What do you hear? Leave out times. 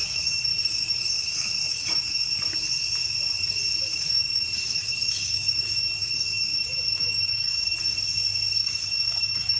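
Insects droning steadily: a constant, unbroken high-pitched whine at one pitch, with a low hum beneath.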